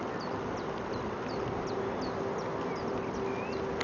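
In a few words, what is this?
ambience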